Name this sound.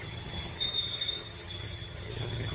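forklift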